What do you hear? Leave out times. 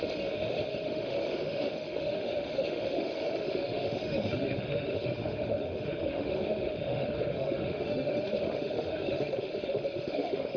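Steady muffled underwater rushing noise heard through a camera's waterproof housing, with the bubbling of scuba divers' exhaled air.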